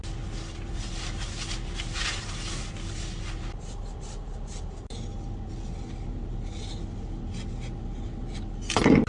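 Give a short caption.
Watermelon prep.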